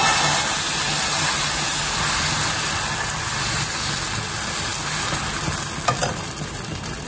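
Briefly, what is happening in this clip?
Dosa batter sizzling on a hot greased iron tawa.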